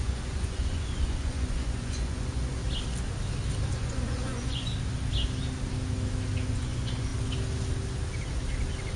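A steady low buzzing hum, with a few short, faint chirps from sparrows at the feeding spot over it.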